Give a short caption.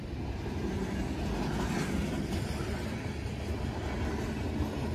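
Union Pacific freight train cars (hoppers and tank cars) rolling past at a grade crossing: a steady rumble of steel wheels on rail, with repeated clicks as the wheels cross the rail joints.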